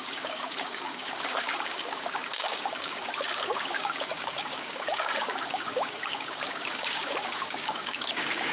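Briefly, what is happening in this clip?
Shallow stream trickling and running over stones, with a few sharp clicks and small splashes as hands work in the water.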